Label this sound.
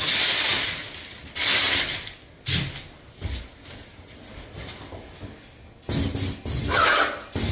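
paint sprayer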